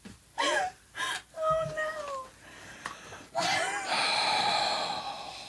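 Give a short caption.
Wordless vocal reactions from two shaken people: a short cry, a falling moan.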